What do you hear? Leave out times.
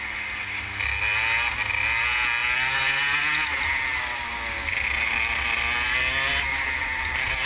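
Racing kart engine heard from onboard, rising and falling in pitch as it revs through the corners.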